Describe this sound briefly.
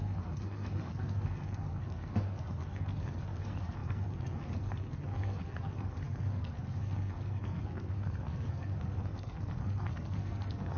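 Crab and prawn stew in coconut cream bubbling steadily in a pan on a gas stove, over a steady low hum.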